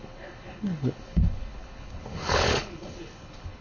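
Handling noise as a trading-card box is moved on a table: a single thump about one and a half seconds in, then a short hissing rustle about a second later.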